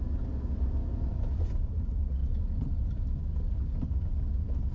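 Steady low rumble of a car driving slowly along an unpaved village road, heard from inside the cabin, with a few faint ticks and rattles.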